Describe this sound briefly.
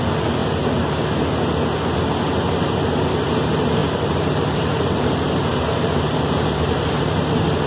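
Heavy rain falling steadily onto the river, mixed with the steady drone of the boat's engine as it runs under way.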